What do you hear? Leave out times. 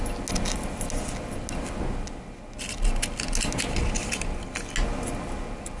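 Gold-tone metal hoop earrings being handled, their hoops and links clinking and jingling lightly, with scattered sharp clicks.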